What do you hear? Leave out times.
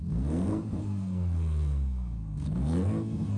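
BMW 320i's turbocharged 2.0-litre four-cylinder through its tuned exhaust with a vacuum valve.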